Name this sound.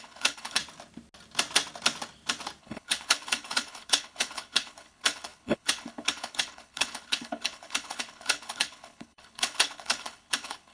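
typewriter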